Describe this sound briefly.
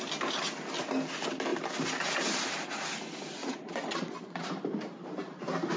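Cardboard box being slid up and off a polystyrene foam packing block: cardboard and foam rubbing and scraping.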